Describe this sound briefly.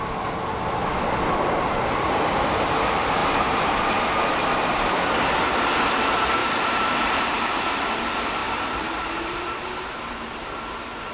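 Keihan electric commuter trains at a station platform.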